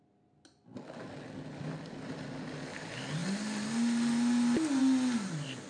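High-powered countertop blender starting about half a second in and puréeing chopped rhubarb in a liquid sauce base until fine. Its motor pitch rises as it speeds up, steps higher once, then winds down near the end.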